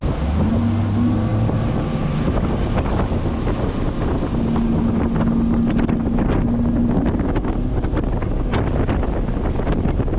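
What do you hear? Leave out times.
Bass boat's outboard motor running at speed across calm water, with heavy wind rush on the microphone.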